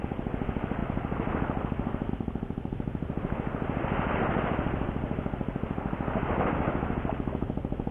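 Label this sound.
waves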